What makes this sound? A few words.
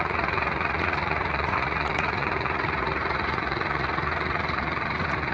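truck engine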